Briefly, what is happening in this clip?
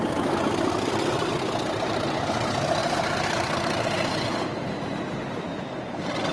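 Two Class 37 diesel locomotives, each with an English Electric V12 engine, running past close by with their engines working.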